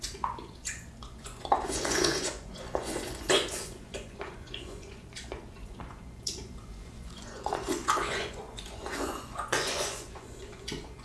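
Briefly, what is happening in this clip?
Close-miked, juicy sounds of a ripe, soft peach being eaten: wet bites and chewing in irregular bursts, with fingers pulling at the soft flesh and skin.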